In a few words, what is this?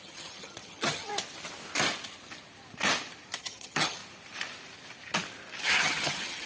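knocking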